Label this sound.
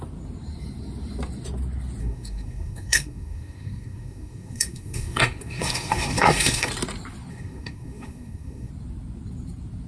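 pipe handling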